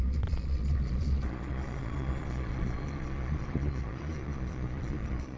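Steady low rumble of engine and tyre noise from a car driving along a street, heard from inside the moving car, dipping briefly near the end.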